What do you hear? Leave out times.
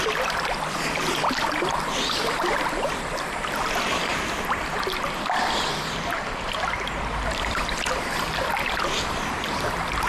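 River water gurgling and trickling, with many small irregular splashes.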